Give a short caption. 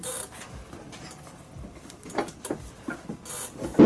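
Leather glove lace being drawn through the lacing holes of a Kubota Slugger infielder's glove: a run of short, irregular rasping pulls of leather sliding on leather.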